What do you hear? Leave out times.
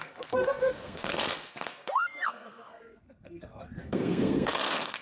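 Consumer New Year's Eve fireworks going off: a ground fountain and aerial effects, with a run of sharp bangs and crackles throughout.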